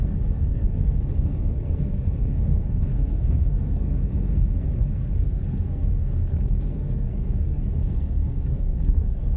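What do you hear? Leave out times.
Haval Jolion driving up a grade: a steady low rumble of engine and road noise.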